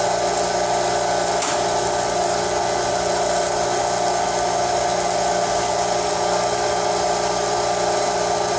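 Vacuum pump running steadily with a continuous mechanical hum made of several fixed tones. A single sharp click sounds about one and a half seconds in.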